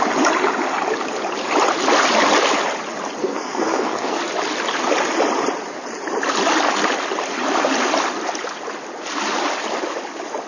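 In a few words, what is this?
sea waves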